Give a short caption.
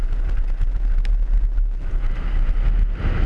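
Wind buffeting the microphone of a helmet-mounted camera on a fast mountain-bike descent, over the rumble of tyres on a loose dirt trail and frequent knocks and rattles from the bike over bumps.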